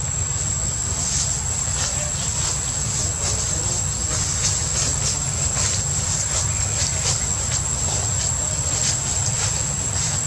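Insects droning in one steady high-pitched tone, with scattered faint ticks and a low rumble underneath.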